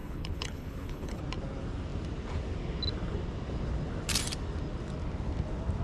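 Camera shutter sound: one short, sharp snap about four seconds in, over steady low outdoor background noise.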